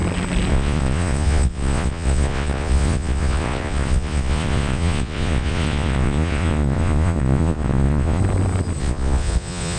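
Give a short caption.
Quadcopter's electric motors and propellers running, heard close from the onboard camera, with gusts of wind buffeting the microphone.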